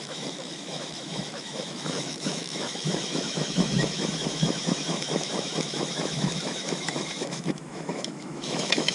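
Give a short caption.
Fly reel drag buzzing as a large trout pulls line off against the bent rod.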